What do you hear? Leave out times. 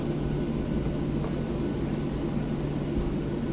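Cabin noise of a Boeing 737-900 taxiing, its CFM56-7B jet engines idling with a steady low hum and rumble.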